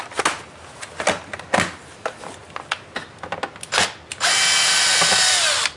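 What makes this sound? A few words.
electric screwdriver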